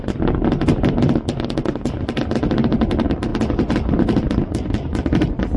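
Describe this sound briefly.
Starship Super Heavy booster's 33 Raptor engines during ascent: a loud, continuous crackling rumble that never lets up.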